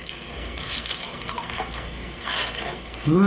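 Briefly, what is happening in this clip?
Aluminium foil crinkling and rustling in several short bursts as it is peeled back off a baking tray.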